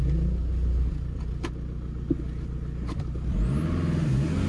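VW Jetta diesel engine running as the car is driven, heard from inside the cabin: a steady low drone that eases off about a second in, a few sharp clicks and clunks in the middle, and the engine note rising and falling again near the end.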